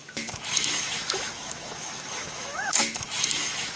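Topwater frog lure being twitched across the surface, making small splashes and plops, with one sharp splash about three seconds in.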